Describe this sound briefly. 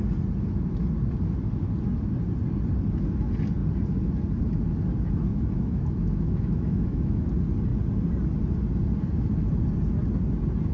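Steady low rumble of a Boeing 757-200's engines and the airflow, heard inside the cabin from a window seat behind the wing on final approach to landing.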